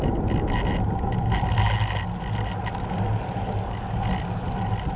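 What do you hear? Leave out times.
Wind rushing over a bike-mounted camera's microphone, with tyre and road noise, as a time-trial bicycle is ridden.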